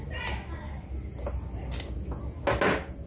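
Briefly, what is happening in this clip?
Small metal parts being handled: a few sharp clicks and taps as screw terminals are pushed into a plastic pen handle and gripped with pliers.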